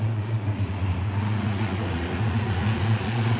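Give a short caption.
A field of short-track stock cars running laps together, their engines droning steadily. Cars repeatedly pass close by, the sound swelling and fading with each pass.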